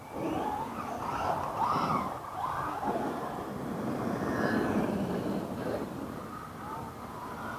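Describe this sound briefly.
Battery-electric RC cars driving on a dirt track: their motors whine up and down in pitch as they accelerate and slow, several times over, with tyres scrabbling on loose dirt.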